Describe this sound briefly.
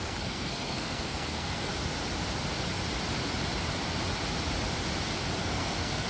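A waterfall of about 15 m with a heavy flow, plunging into a pool and throwing up spray: a steady rush of falling water.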